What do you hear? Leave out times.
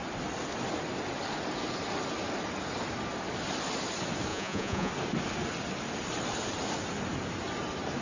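Tsunami water surging through a harbour and over a seawall: a steady rush of churning water.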